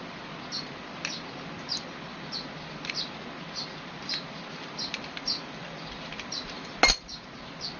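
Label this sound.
animal chirping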